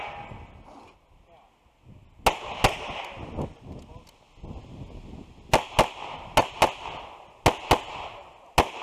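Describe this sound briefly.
Semi-automatic pistol fired in quick pairs and short strings of shots.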